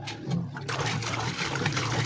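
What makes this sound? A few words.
pouring water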